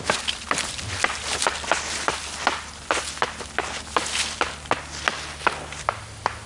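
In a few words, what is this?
prop sword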